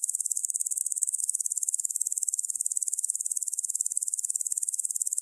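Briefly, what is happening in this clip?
Locusts buzzing: a steady, dense, high-pitched insect drone that never breaks or changes.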